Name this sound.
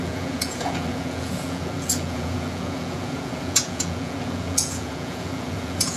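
spatula and pan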